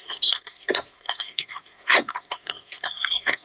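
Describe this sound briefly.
Monk parakeets feeding at a seed tray close to the microphone: irregular clicks and cracks as their beaks crack seeds and pick through the seed mix.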